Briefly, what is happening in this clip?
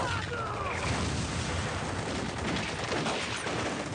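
Continuous battle gunfire: many rifle shots overlapping in a steady fusillade.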